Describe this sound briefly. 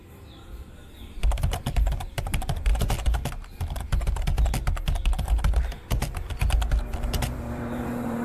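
A single click.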